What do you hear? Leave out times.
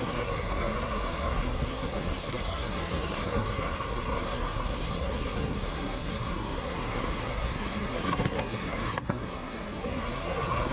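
Electric go-kart's motor whining as it is driven, the whine's pitch rising and falling again and again with speed, over a steady rushing noise.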